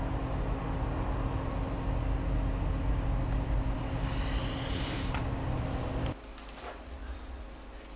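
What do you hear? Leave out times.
Steady low mechanical drone with a constant hum.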